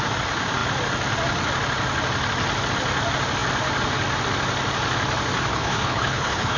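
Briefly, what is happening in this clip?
Fire truck engine idling steadily, a constant low hum under a wash of even noise.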